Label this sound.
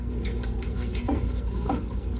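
engine parts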